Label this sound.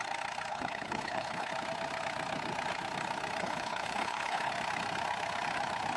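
tractor engine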